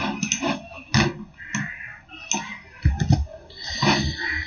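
Computer keyboard and mouse clicking: irregular light taps and clicks, coming faster near the end as text is typed in.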